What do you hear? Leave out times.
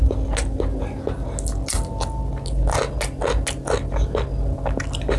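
Close-miked chewing of mouthfuls of chicken liver curry and rice.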